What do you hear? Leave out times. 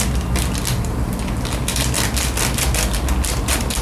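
Plastic packet of turmeric powder being shaken and tapped over a steel bowl.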